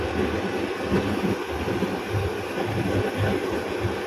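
A kitchen appliance's fan running with a steady rushing noise and a low rumble.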